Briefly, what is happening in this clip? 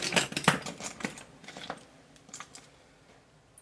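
Small metal hand tools clinking and rattling as they are handled.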